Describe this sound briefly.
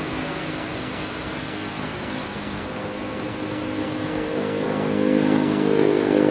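Diesel engine of a large three-axle intercity coach drawing near and driving past.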